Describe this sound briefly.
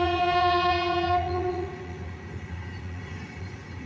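Freight train running past: wagons clattering over the rail joints with a steady rolling rumble, and two long blasts of the WAG-5 electric locomotive's horn.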